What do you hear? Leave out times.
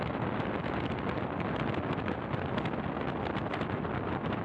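Steady rush of road and wind noise from a car driving at speed through a motorway tunnel.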